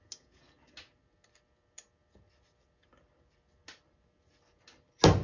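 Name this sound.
center punch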